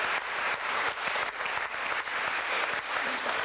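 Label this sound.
applause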